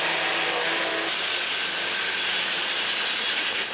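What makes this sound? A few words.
blender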